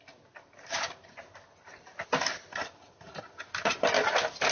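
Irregular clicks, taps and rustling of small plastic parts being handled, busier and louder in the second half.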